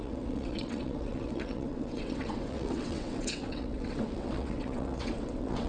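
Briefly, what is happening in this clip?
Close-miked wet chewing of spicy noodles and steak, with scattered short clicks over a steady low room hum.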